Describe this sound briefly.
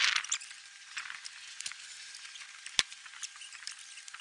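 Rustling and crackling of a plastic roofing sheet being handled, with many small sharp clicks.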